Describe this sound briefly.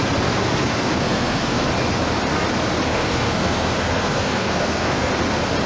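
Rushing floodwater.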